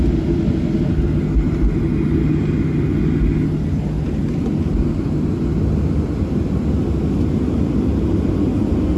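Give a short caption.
Cabin noise of a Boeing 737-900ER taxiing: a steady low rumble from its CFM56-7B engines at taxi power and the wheels on the taxiway.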